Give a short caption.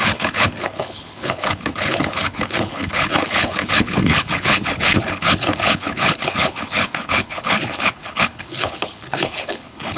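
Carrot being grated on a metal box grater and cabbage being sliced with a knife on a wooden cutting board.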